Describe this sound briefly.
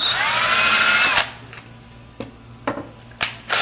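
Power drill with a self-centering Vix bit boring two pilot holes through a cabinet hinge's screw holes into the door.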